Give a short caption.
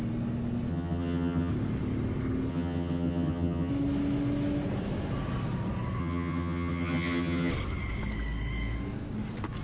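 BMW E90 325i's straight-six engine heard from inside the cabin, pulling under throttle with its pitch climbing steadily.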